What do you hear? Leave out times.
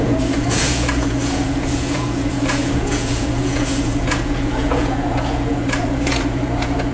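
Gural electric cheese slicer running with a steady motor hum while its carriage is slid back and forth past the spinning circular blade, with scattered clicks and knocks.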